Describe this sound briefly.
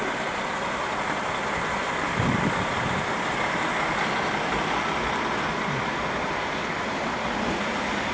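Diesel railcar engine running steadily in a station.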